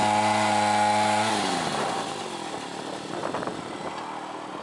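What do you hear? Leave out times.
EZ Boardwalk Jr circular sawmill at work.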